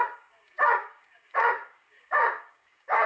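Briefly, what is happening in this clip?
Working Springer Spaniel barking at a pigeon outside the window.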